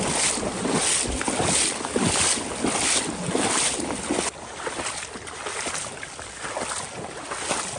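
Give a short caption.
Boots wading through shallow marsh water and grass, with a loaded sled dragging through the water behind.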